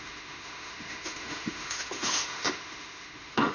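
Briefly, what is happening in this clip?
Cardboard box being handled and opened.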